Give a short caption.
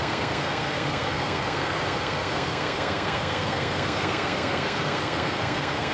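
CLAAS Lexion 8800 combine harvester running while cutting wheat: a steady, dense mechanical noise of engine, threshing and header, with a faint high whine.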